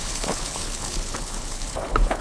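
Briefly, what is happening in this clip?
Wood fire crackling with scattered sharp pops, overlaid in the first part by two long stretches of hissing as liquid is poured over the spit-roasting lamb carcass and onto the hot embers.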